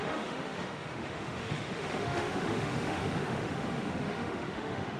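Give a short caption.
Heavy sea surf: waves breaking and washing in foam against the jetty, a steady, dense rush of water.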